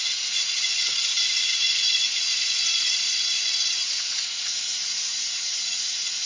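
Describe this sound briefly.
Handheld rotary tool with a small sanding drum running at high speed and sanding a small piece of wood.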